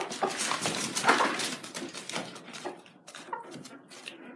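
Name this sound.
chicken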